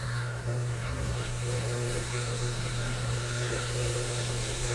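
Anlan blackhead pore vacuum running with a steady electric motor hum as its suction nozzle is worked over the skin. A single short knock comes right at the start.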